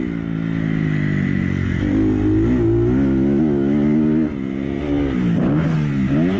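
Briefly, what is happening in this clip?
Dirt bike engine revving hard and backing off over and over.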